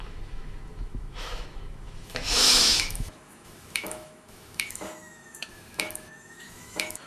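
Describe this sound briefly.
A woman breathing heavily, two long breaths over a low hum.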